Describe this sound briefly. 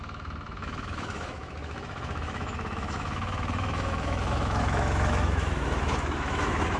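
Yanmar mini dump carrier's diesel engine running as the carrier is driven.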